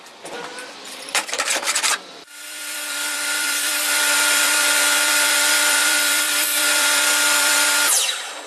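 Old cast-iron bandsaw, running on prototype bearing blade guides, cutting through a board of OSB. A steady whir with a hum in it starts about two and a half seconds in, builds for a second or so, holds level, and stops fairly suddenly near the end. It follows a few sharp knocks and clatters in the first two seconds.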